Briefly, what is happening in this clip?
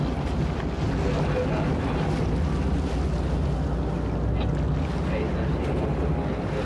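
Sportfishing boat's engines running steadily at low speed, a constant low hum under the rush of wind on the microphone and water along the hull.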